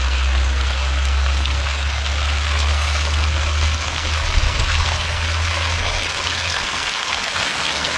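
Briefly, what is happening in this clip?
Steady rush of flowing water from a mountain stream or waterfall.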